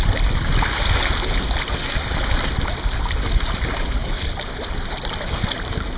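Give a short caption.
Wind buffeting the microphone in gusts, with water rushing and splashing along the hull of a Sunfish sailboat under way.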